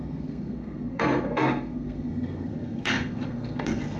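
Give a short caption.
Cooking utensil knocking, clinking and scraping against a cooking pot as onion and pepper go in and are stirred.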